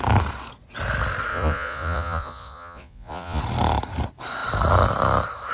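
Snoring: about four drawn-out snores in a row, separated by short breaks.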